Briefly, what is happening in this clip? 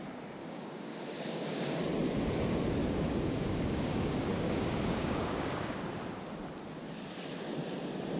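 Small surf waves breaking and washing up the beach.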